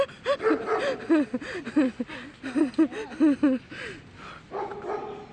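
A dog yapping in a quick run of short, pitched barks, about four a second, for nearly four seconds, then one softer call about four and a half seconds in.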